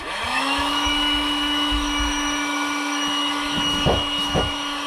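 Electric air pump switched on, spinning up and then running with a steady hum as it sucks the air out of a PVC inflatable boat's tubes. A few light knocks about four seconds in.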